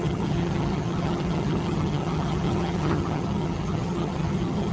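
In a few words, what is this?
tractor engine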